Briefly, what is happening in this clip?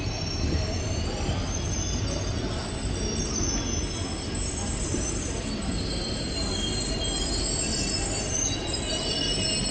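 Passenger express train pulling out of a station, heard from aboard: a steady rumble of wheels on rail with high-pitched wheel squeal that wavers and comes and goes.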